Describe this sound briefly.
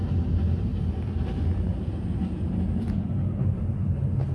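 Electric inflatable blower running steadily, a constant low hum as it keeps the inflatable soft play walls and slide inflated.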